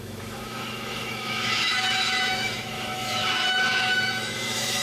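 Swelling whooshing sound with many high ringing tones in it, rising and fading three times, over a low steady hum.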